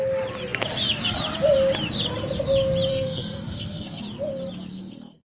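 Frizzle hen clucking in long, low, drawn-out notes while her chicks keep up a rapid stream of short, high, falling peeps. The sound cuts off abruptly near the end.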